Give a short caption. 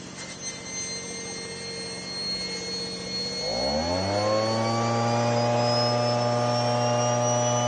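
Turbocharger on a wood-burning barrel stove whining, its pitch climbing slowly as it spins up.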